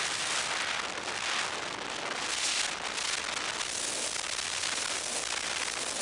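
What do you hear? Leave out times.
Snowmobile running at speed, its engine and track noise steady under heavy wind rushing over the microphone.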